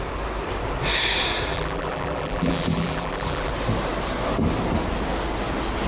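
Whiteboard duster rubbing across a whiteboard, erasing marker writing: a short first swipe, then repeated rubbing strokes through the second half.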